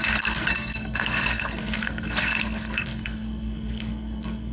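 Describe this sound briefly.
Crispy air-fried wheel-shaped pasta pieces clinking against a glass bowl and rattling together as fingers pick them up, drop them and stir them.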